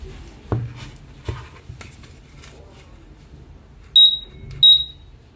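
Xiaomi Honeywell smoke detector giving two short, loud, high-pitched beeps under a second apart, as its self-check button is pressed to put it into pairing mode. A few soft handling knocks come before them.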